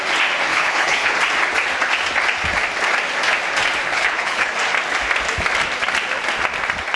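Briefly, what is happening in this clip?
Audience applauding: many hands clapping in a steady, continuous ovation.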